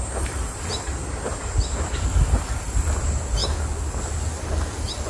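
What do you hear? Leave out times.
Wind through a field of tall silver grass, a soft rustle with a low rumble of wind on the microphone.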